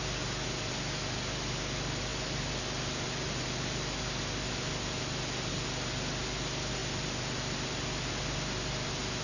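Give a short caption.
Steady hiss with a faint low hum and nothing else: the background noise of a silent soundtrack on an old film transfer.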